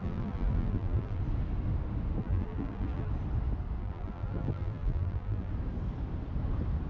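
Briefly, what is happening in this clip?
City street noise: a steady rush of traffic, with wind buffeting the microphone.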